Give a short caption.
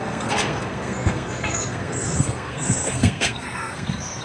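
Electric mountain bike rolling down a dry dirt trail over steady outdoor noise.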